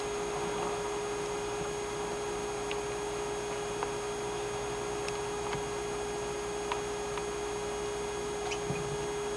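A steady hum at one fixed pitch over a soft hiss, with a few faint, short ticks scattered through it.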